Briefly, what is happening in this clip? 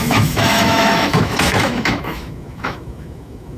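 Canon PIXMA G3610 inkjet printer printing a page.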